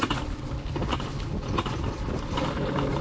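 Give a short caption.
Alpine coaster sled running along its track, a steady low rumble with a constant rattling clatter of its wheels on the rails.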